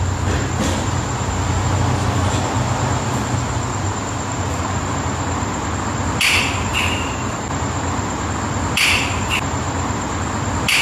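Three sharp clicks about two to two and a half seconds apart, each followed shortly by a fainter second click, over a steady low hum and a thin, high, steady tone.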